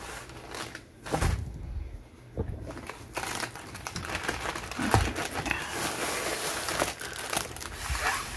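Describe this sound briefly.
Rustling and crinkling of a fabric wrap, ribbon and paper and plastic packaging being handled as a packed kit is unwrapped. The handling is irregular.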